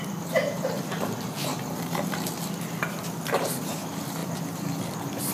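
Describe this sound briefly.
English bulldog breathing and snuffling noisily, with occasional grunts, over a low steady background hum.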